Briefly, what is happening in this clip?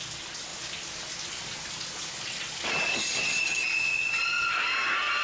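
Shower spray hissing steadily.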